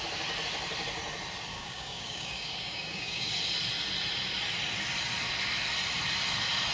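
Narrow-gauge steam locomotive No. 12 Joan, a Kerr Stuart 0-6-2 tank engine, approaching with a steady hiss of steam that grows louder about halfway through.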